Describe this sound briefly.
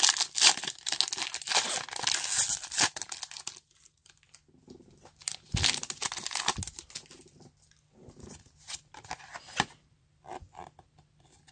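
Plastic foil wrapper of a Pokémon booster pack crinkling and being torn open, in several runs of ripping and rustling, with lighter crinkles and soft clicks as the cards are handled.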